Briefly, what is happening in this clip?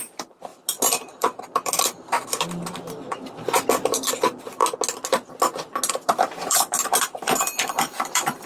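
Steel hand tools and tire levers clinking and knocking against a motorcycle's alloy wheel rim as the front tire is worked off, many short sharp metallic knocks at uneven spacing.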